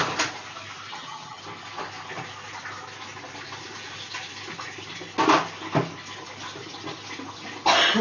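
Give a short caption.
Water running from a kitchen tap.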